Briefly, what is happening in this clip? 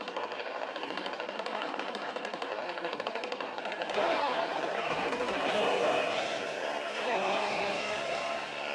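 A gasoline chainsaw running loud, its engine note rising and easing several times.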